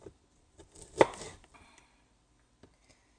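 Kitchen knife chopping zucchini on a wooden cutting board: one sharp knock of the blade on the board a little under a second in, with a few lighter taps around it.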